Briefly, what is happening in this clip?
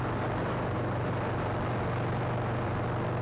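Vehicle cruising at steady highway speed: a constant engine hum under a loud, even rushing noise of wind and road, with no change in pitch or speed.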